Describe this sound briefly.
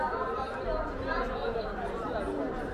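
Chatter of many people talking at once on a crowded street, several voices overlapping with none standing out.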